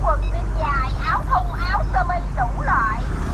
Speech > Solo speech
Áo Bo Đi, 2 Cai 160; Quần Tây An 1 Cái 80, 2 Cai 150; Quần Sọt 1 Cái 80, 2 Cái 150;
Woman sell clothes say 'Áo bo đi, 2 cai 160; quần Tây An 1 cái 80, 2 cái 150; quần sọt 1 cái 80, 2 cái 150; quần Tây Âu, Quần kaki, quần jean ngán, quần jean dài, áo thun, áo somi đủ loại. Record ué iPhone 7 Plus smart phone 2026.01.15 17:28
business, clothes, female, sell, viet, vioce, woman